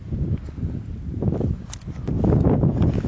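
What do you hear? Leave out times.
Rumbling wind on the microphone and water being stirred by hands as a sea trout is lowered into a shallow rock pool for release.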